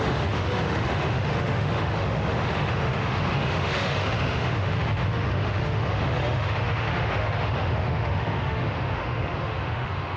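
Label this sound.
jet engine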